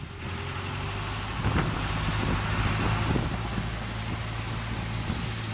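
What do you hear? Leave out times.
Longtail boat's engine running steadily as the boat travels along a canal, with water rushing past the hull.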